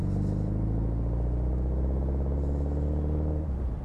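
Suzuki Hayabusa's inline-four engine running under way, its note falling slowly as the revs drop, then breaking up briefly near the end.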